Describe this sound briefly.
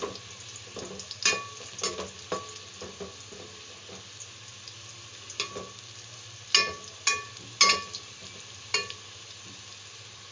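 Sliced onions sizzling as they fry in oil in a metal pot, with sharp, irregular clinks and scrapes of a metal spoon against the pot as they are stirred. The onions are nearly browned.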